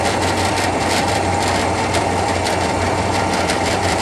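Steady running noise inside the cab of an ex-CN EMD FP9A diesel locomotive under way: the engine's low drone and the rolling of the wheels on the rails, with a few faint clicks.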